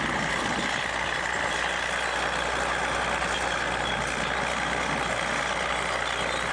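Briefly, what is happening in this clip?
Crawler tractor's diesel engine running steadily under load while pulling a multi-furrow plough.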